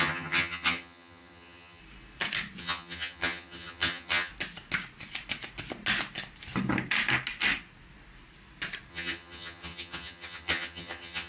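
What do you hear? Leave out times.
Tarot cards being shuffled by hand: runs of rapid clicking as the cards slap against each other, in several short bursts with pauses between.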